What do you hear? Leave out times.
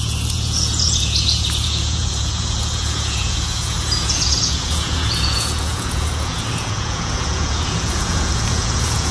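Woodland ambience with birds chirping and insects.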